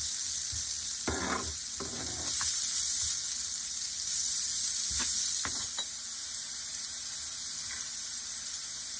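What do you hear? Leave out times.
Minced shallots and garlic frying in oil in a non-stick pan, sizzling.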